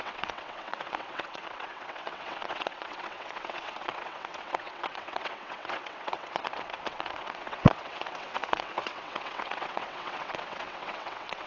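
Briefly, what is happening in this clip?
Gentle rain falling through forest foliage: a steady, dense patter of drops dripping from leaves and moss.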